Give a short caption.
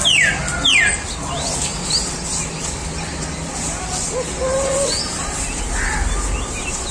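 A bird calling.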